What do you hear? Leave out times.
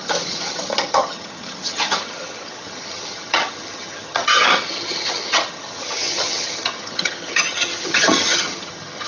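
Scattered clinks, knocks and rubbing of metal parts being handled on a workbench as an outboard motor's lower unit gear case is worked on and lifted out of a wooden hand-screw clamp.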